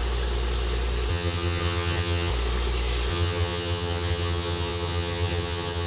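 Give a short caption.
Truck-mounted borewell drilling rig's engine running steadily.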